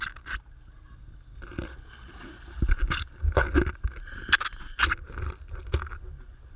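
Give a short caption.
Dive boat's engine running steadily.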